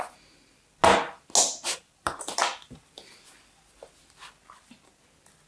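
Hands working kinetic sand and plastic sand molds: a quick run of five or six short, crisp crunches and knocks about a second in, the first the loudest, followed by a few faint ticks.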